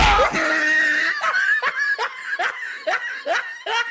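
Two heavy thumps, then a shrill voice crying out in quick repeated bursts, about two to three a second, that cuts off suddenly at the end.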